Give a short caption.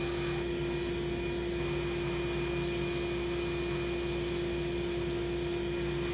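Glass bead blasting an aluminum wheel in a blast cabinet: a steady hiss of compressed air and glass bead media striking the metal, unbroken, over a steady hum.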